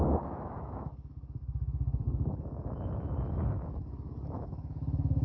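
Motorcycle engine running as the bike is ridden, its sound dropping away about half a second in and building again near the end. A brief rush of noise at the start.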